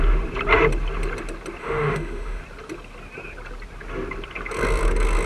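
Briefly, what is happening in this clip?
Sailing dinghy under way: water splashing along the hull, with wind noise on the microphone.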